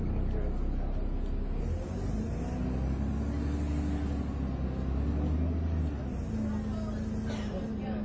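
Dennis Trident 2 double-deck bus heard from inside the passenger saloon, its engine and driveline pulling the bus along a street. The drive note rises and falls in pitch through the middle, settles into a steadier tone later on, and a brief clatter comes near the end.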